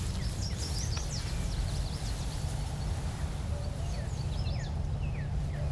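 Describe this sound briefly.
Outdoor morning ambience.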